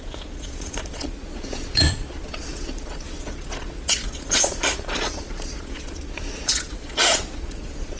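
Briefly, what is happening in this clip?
Close-miked eating sounds of rice and mutton curry eaten by hand: chewing with irregular wet smacks and clicks of the mouth, and squelches of fingers working rice and gravy on the plate.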